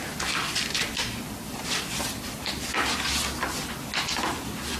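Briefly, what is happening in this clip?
Paper pages of a notebook being handled and turned by hand: a series of short, soft rustles and crinkles at irregular intervals.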